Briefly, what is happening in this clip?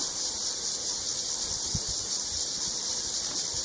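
A dense, steady, high-pitched insect chorus shrilling without a break.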